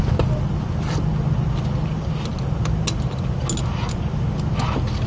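Light metallic clicks and clinks of an M8 × 1.25 steel bolt being handled and threaded by hand into a threaded puller hole on a rusty rear brake drum: a handful of scattered ticks over a steady low hum.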